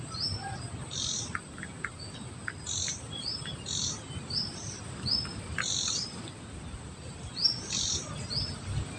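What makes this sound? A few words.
bird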